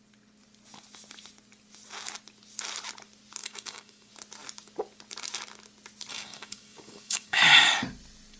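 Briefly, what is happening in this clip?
A man gulping cola from a plastic bottle.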